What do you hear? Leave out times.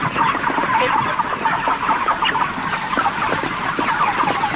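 A large flock of broiler chickens calling all at once: a dense, steady chatter of many overlapping short calls that never lets up.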